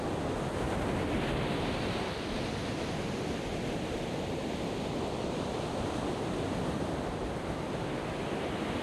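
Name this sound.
ocean waves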